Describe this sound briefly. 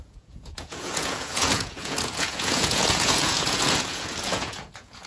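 Large fleece bed blanket rustling as it is shaken out and spread over a bed. A couple of soft knocks come first.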